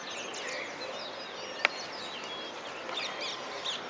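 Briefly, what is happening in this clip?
Morning chorus of many birds chirping and calling over one another, with crows cawing now and then.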